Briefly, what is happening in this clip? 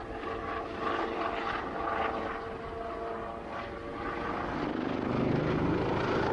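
Kawasaki OH-1 light helicopter flying past low overhead. Its twin turboshaft engines whine over the rotor noise, with several tones that shift in pitch as it manoeuvres.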